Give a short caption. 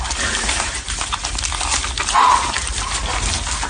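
Several pug puppies eating dry kibble from a shared bowl: faint, busy crunching and chewing with lots of small clicks.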